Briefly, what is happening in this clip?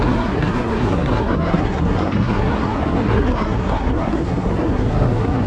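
Steady, loud wind buffeting the microphone of a moving motorcycle, with vehicle noise mixed in underneath.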